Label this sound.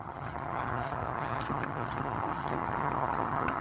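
screwdriver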